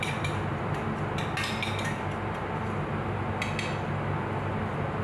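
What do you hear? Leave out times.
Metal spoon clinking and scraping against a stainless steel saucepan as food is spooned out, in scattered light clinks over a steady background hum.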